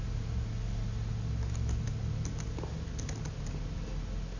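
Scattered, irregular clicks of a computer keyboard over a steady low hum.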